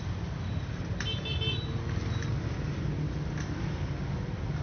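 Steady low rumble of street traffic, with motorbike engines idling close by. A few short clinks sound over it, one ringing briefly about a second in.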